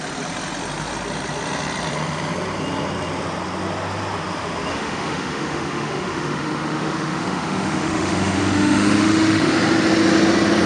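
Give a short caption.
Classic and hot-rod cars' engines running as they drive past one after another.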